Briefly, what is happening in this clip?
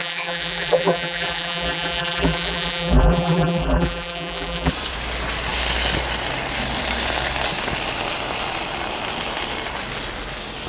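A thick steak sizzling in a cast iron skillet as it is turned with metal tongs, with a few sharp tong clicks.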